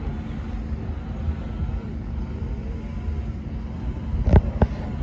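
Steady outdoor background rumble with a faint constant hum, broken by two sharp knocks about four and a half seconds in.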